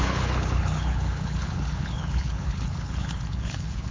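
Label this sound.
water sloshing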